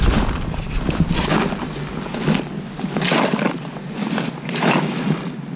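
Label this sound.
handling noise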